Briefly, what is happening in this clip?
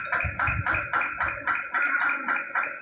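Budgies feeding beak to beak.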